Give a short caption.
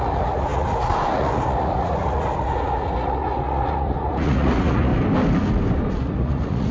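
Rocket motors of surface-to-air missiles roaring as they launch and climb away from a tube launcher.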